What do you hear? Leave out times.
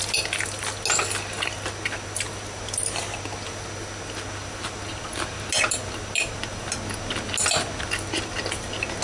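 Someone eating from a plate: a metal fork clicking and scraping against the plate, mixed with chewing, in scattered short sounds.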